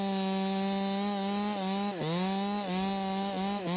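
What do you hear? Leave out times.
Chainsaw cutting through a tree limb.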